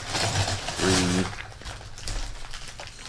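Lego Technic plastic pieces clicking and clattering as they are handled and sorted, with a short hummed voice sound about half a second in.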